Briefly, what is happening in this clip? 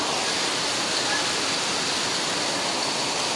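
Heavy rain pouring steadily onto wet concrete pavement and grass, a dense, even hiss of splashing drops that stays level throughout.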